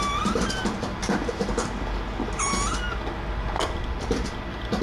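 A kitten mews twice, short high-pitched calls, once at the start and again about two and a half seconds in. Light clicks and knocks from kittens at play, with one sharp click about three and a half seconds in.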